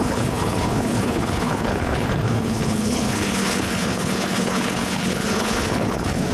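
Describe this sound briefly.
DJI Phantom 2 quadcopter's motors and propellers buzzing steadily, close to the camera on board, their pitch wavering up and down as the drone manoeuvres.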